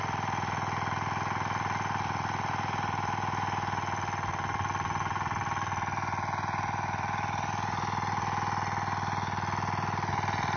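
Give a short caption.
Small walk-behind rotary tiller (mini power tiller) engine running steadily under load as its rotating tines churn through grassy soil.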